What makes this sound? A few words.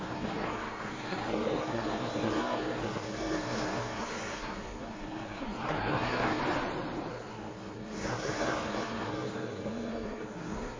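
rushing noise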